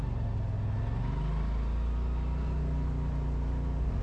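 Race car engine running at low, fairly steady revs, getting louder near the end.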